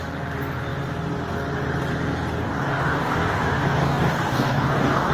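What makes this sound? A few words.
car traffic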